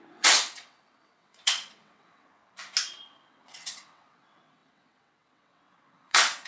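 Blanca air pistol being fired and cocked: three sharp shots, about half a second in, about one and a half seconds in and near the end, with two pairs of lighter clicks between them, the cocking lever being pulled back until it clicks and pushed forward again.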